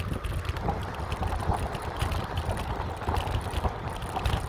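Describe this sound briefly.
Riding on a motorbike.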